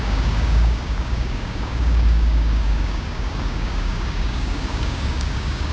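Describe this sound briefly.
Heavy rain with a deep, fluctuating rumble underneath.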